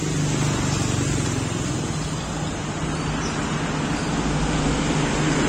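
Road traffic on a busy main road: a steady rumble of engines and tyres that grows louder toward the end.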